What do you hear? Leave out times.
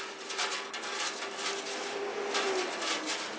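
Drum kit played with bare hands in an experimental way: a dense patter of light finger taps and scrapes on the drumheads and cymbals.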